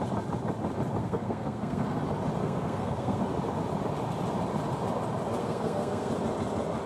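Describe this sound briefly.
A long train of Indian Railways passenger coaches rolling past, its wheels clattering steadily on the track.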